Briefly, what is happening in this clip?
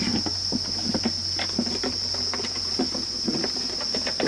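Steady, high-pitched drone of an insect chorus, unbroken throughout.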